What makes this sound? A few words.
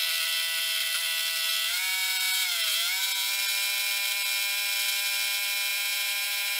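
milling machine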